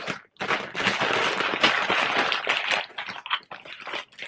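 Clear plastic packaging bag crinkling and rustling as a pair of socks is pulled out of it and handled: dense crinkling for about two and a half seconds, then scattered crackles.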